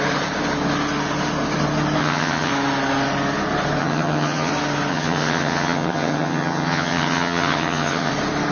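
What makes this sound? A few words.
silage harvester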